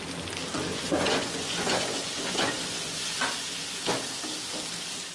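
Sliced onions, tomato and green chilli sizzling in oil in a non-stick kadai, stirred with a scrape or knock about every second. The sound cuts off suddenly at the end.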